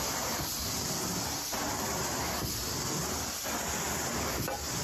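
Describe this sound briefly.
Carpet-cleaning extraction wand spraying and sucking across carpet, a continuous hiss.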